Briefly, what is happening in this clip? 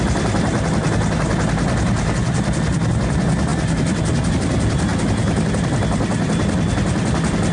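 Bell UH-1 "Huey" helicopter heard from on board: the steady beat of its rotor over the running turbine engine, with a thin whine that rises slowly in pitch, as the aircraft descends and sets down.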